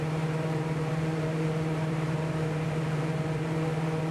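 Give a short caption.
The large wind fan of a wind-wave tank running steadily at maximum wind speed: a loud, even hum with a strong low tone and overtones, over a steady rushing hiss of driven air and spray.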